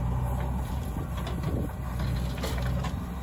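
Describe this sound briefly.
JCB 3DX backhoe loader's diesel engine running steadily under load while the backhoe digs and swings earth, with a whine and a scatter of sharp knocks from the bucket and falling soil and stones.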